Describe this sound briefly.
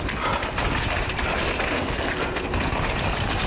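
Mountain bike descending a rough, muddy trail at speed: tyres rolling over dirt and roots, the bike knocking and rattling over frequent bumps, and steady wind buffeting on the action camera's microphone.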